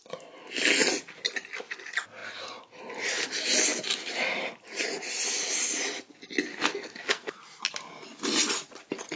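A man eating very spicy kimchi stew with rice: breathy slurps and puffs of air every second or two, mixed with a few sharp clicks of a spoon on the dishes.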